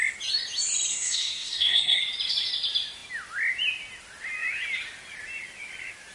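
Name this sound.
birds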